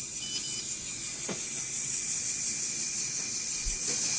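Steady high hiss, with two faint short beeps about half a second in as a button is pressed on a LEGO Mindstorms RCX brick, and a soft click about one and a half seconds in.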